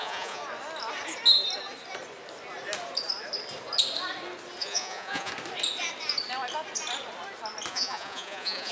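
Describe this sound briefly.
Basketball being dribbled and bounced on a hardwood gym floor, with short shoe squeaks and indistinct shouting voices of players and spectators echoing in the gym.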